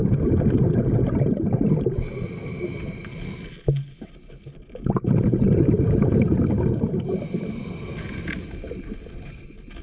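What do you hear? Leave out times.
A scuba diver breathing through a regulator, heard underwater. The exhaled air bubbles out as a loud, low rumble in long bursts.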